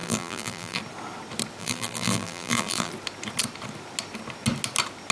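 Metal lock pick clicking and ticking against the pins inside a DOM dimple lock cylinder held under tension: a run of faint, irregular clicks with a sharper one near the end. The plug gives a bit of counter-rotation, typical of a spool pin being worked.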